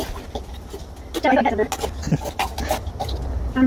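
Light taps and clicks of plastic cups being handled and set down, with a woman's short 'oh' about one and a half seconds in.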